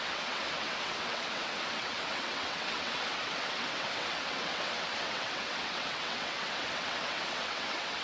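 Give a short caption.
Steady rushing of a fast, rocky river, its water running over boulders.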